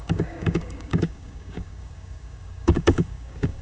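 Computer keyboard keystrokes and mouse clicks, scattered single clicks with a quick run of several about three seconds in. These are keyboard commands being entered in AutoCAD and cancelled with Escape.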